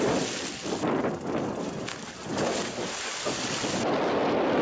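Splash from a bomb jump into sea water: the spray raining back down onto the surface and the water churning, with wind on the microphone. The hiss of the spray eases off about four seconds in.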